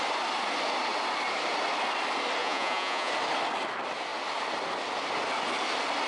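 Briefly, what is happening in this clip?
Electric freight train passing close by at speed: a long run of container flat wagons, mostly empty, with their wheels running over the rails.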